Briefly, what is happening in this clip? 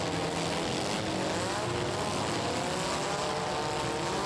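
Engines of several economy-compact demolition derby cars revving up and down together, running hard without pause.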